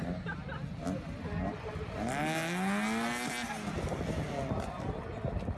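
A drag-racing car's four-cylinder engine revs hard for about a second and a half, starting about two seconds in, its pitch climbing and then holding before it cuts off abruptly. Voices chatter in the background.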